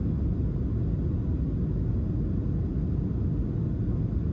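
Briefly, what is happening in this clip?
Boeing 737-700's CFM56-7 engines and rushing air, heard inside the passenger cabin on final approach: a loud, steady, low roar.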